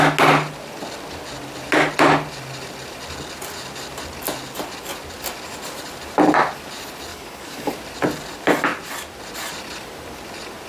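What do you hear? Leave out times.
Bench chisel cutting into a wooden board by hand.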